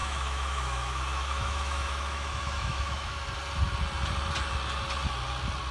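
Kubota tractor's diesel engine running steadily with an even hum while it pulls a disc plough through the soil.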